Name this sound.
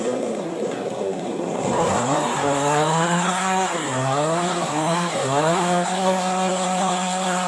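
chainsaw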